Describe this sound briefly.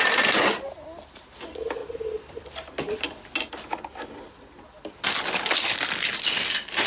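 Small Playmobil plastic pieces clicking and rattling as they are handled and set into a plastic dollhouse.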